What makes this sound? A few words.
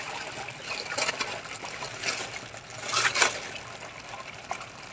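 water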